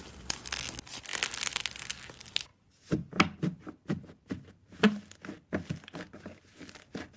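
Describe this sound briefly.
Slime being stretched, pulled and kneaded by hand.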